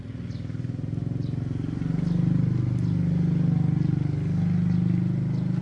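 An engine running, a low note with a fast even pulse, growing louder about two seconds in and staying loud.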